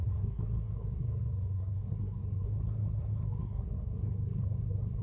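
Compound-turbocharged Subaru flat-four engine running steadily as the car rolls slowly, heard from inside the cabin as a loud, even low rumble with no revving.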